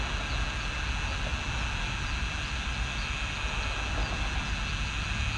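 Outdoor ambience: a fluctuating low rumble like wind on the microphone, a steady high-pitched hum, and a few faint bird chirps.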